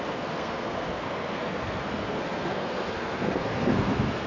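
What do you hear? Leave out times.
Shallow river water rushing over flat bedrock rapids, a steady rush.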